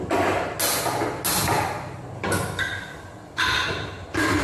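Metal clanks and clicks of a pressure cooker's lid and pot being handled and closed on the stove: about seven sharp knocks, each ringing briefly.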